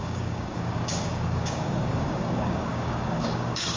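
Metal front handle of a saddle cart being extended and pinned by hand: a few light clicks, the sharpest near the end, over a steady low hum.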